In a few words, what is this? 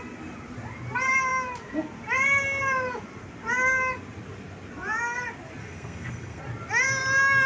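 cat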